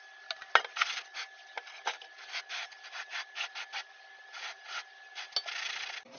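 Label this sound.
kitchenware scraping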